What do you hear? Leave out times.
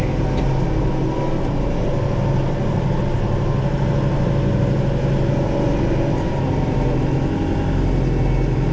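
Kubota MX5400 tractor's diesel engine running steadily, heard from inside the cab.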